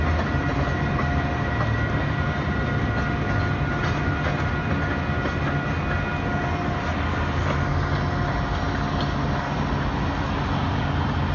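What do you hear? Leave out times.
Canadian National freight train of tank cars rolling past at a level crossing: a steady low rumble of wheels on rail.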